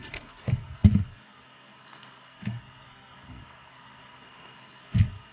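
Handling noise in a fishing boat as a crappie is swung aboard and grabbed: a few scattered knocks and thumps, the loudest about half a second in and again near the end.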